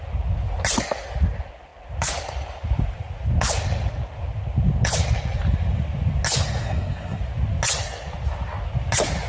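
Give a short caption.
Suppressed AR-45 pistol-calibre carbine in .45 ACP with a SilencerCo Hybrid suppressor, fired from about 100 yards away.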